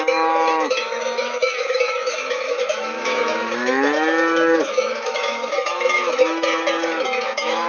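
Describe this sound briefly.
Many cow bells on a moving herd of cattle clanking and ringing without a break, with cattle lowing again and again over the bells.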